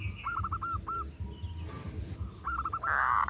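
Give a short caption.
Female zebra dove (perkutut) lure call. It opens with two short rolling trills.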